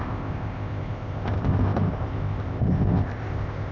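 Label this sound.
traffic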